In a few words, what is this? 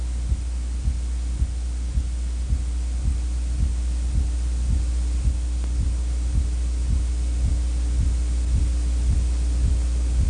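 electrical hum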